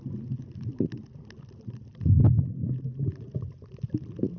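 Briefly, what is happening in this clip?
Muffled underwater gurgling and sloshing of water around the diver, with irregular low surges and scattered sharp clicks and knocks as a gloved hand works at an abalone stuck fast to the coral.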